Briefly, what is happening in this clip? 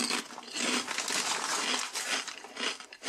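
Foil-lined potato chip bag crinkling and rustling in irregular bursts as it is handled.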